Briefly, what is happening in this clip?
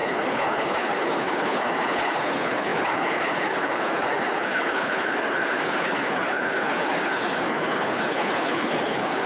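R62A subway train pulling out of an underground station and speeding up past the listener.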